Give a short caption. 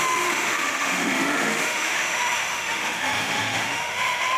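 Lifted mud truck on big mud tyres, its engine running with the revs rising and falling as it drives.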